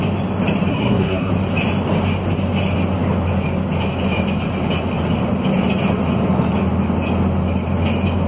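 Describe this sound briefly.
Interior sound of a Scania K230UB city bus with its 9-litre Scania DC9 diesel pulling steadily under load on a climb. The steady engine drone comes with road noise and rattling from a bus in the worn, run-down state typical of its fleet.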